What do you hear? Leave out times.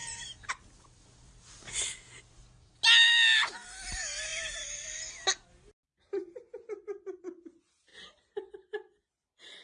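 People laughing.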